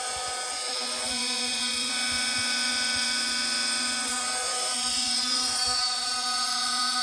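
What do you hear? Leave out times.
Milwaukee M18 Fuel 2836 brushless oscillating multi-tool running free with its blade in the air, a steady high whine.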